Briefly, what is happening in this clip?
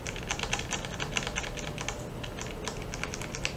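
Computer keyboard typing: a few single clicks.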